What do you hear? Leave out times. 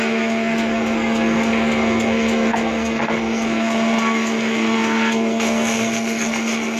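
Band saw running with a steady motor hum while its blade cuts through wooden planks.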